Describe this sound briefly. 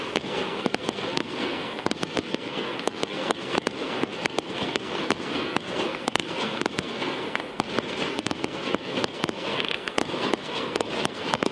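Aerial fireworks display going off continuously.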